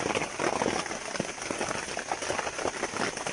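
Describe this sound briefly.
Night chorus of frogs and insects: dense, irregular crackling clicks over a steady high-pitched insect hum. It is the sound that goes on every night from about 7 pm until 7 or 8 in the morning.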